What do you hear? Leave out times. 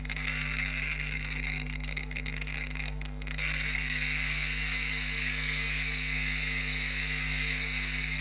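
Homemade Geiger counter clicking as it detects radiation from a sample marked radioactive.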